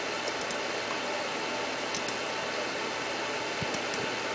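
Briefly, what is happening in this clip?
Steady faint hiss of room tone.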